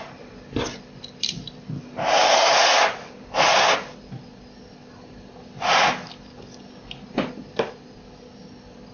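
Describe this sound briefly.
Snap-off utility knife cutting leather along a paper pattern on a glass cutting plate: about eight short, irregularly spaced scraping strokes.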